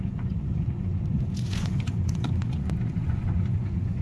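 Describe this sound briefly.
Steady low rumble of a car driving on a winter road, heard from inside the cabin, with a few faint clicks over it.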